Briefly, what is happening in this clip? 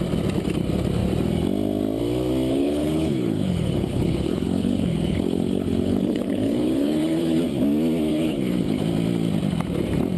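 2008 Honda CRF250R single-cylinder four-stroke engine revving up and down again and again while the dirt bike is ridden hard around a motocross track.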